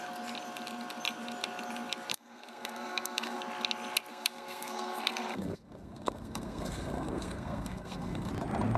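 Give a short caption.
Small metal clicks and clinks of hand work on an aircraft wheel's axle and brake hardware.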